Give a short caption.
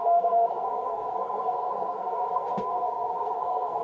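Yaesu FT-736 receiver on 6-metre CW at 50.105 MHz, giving out a weak Morse code tone from the station 3B9FR, heard in band hiss through a narrow CW filter.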